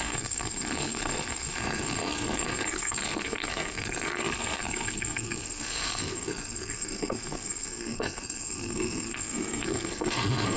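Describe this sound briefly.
Night insects chirping: a continuous high-pitched cricket trill.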